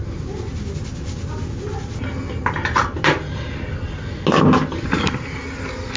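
A series of clacks and knocks from small hard objects being handled and set down on a countertop, starting about two seconds in, with the loudest clatter about four seconds in.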